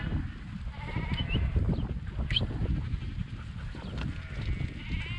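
Dohne-cross sheep bleating in the yards: a few bleats, one about half a second in and a longer, wavering one near the end, over a steady low rumble.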